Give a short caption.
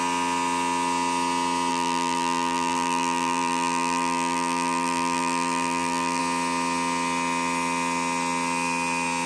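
Restored piston air compressor running steadily, its electric motor and pump giving an even, pitched mechanical drone.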